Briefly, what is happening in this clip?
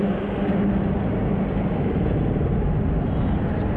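Steady engine, road and wind noise from a two-wheeler riding in traffic close behind a truck, with wind on the microphone.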